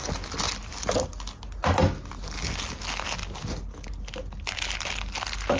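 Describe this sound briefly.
Rustling and crinkling of a non-woven fabric pouch and a small plastic bag as keys and batteries are pulled out of it by hand.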